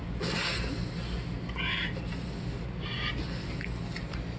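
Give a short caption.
French bulldog's soft snorts and snuffling breaths.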